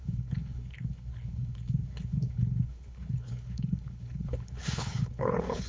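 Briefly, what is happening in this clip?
Mother cat purring, a low purr that swells and fades with each breath as she licks her newborn kittens.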